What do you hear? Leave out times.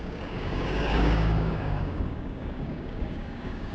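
Street traffic.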